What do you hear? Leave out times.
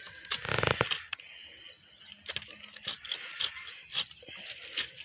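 Metal scraper blade scraping and chipping at the edge of a compressed-earth interlocking brick: a run of short scratches and clicks.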